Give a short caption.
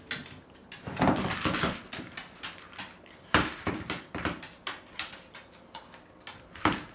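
K9 Connectables Kibble Connector, a plastic treat-dispensing puzzle toy, being nosed and pushed by a dog across a wooden floor: irregular knocks and clatters as it bumps and rolls, with short pauses between bouts.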